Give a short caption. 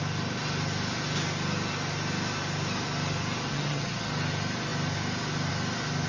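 Vacuum RF roller body-contouring machine running with its suction on.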